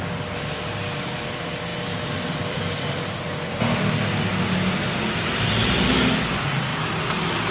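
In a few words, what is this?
impact wrench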